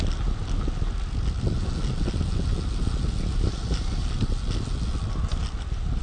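Wind buffeting the microphone on a road bike riding at about 17 to 20 mph, a steady, loud low rumble.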